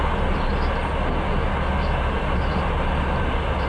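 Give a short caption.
Passenger train carriage running steadily along the track, heard from inside by the window: a continuous low noise of wheels on rails and rushing air.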